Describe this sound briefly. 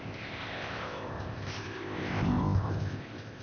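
Road traffic: several vehicles pass close by one after another, each swelling up and fading away.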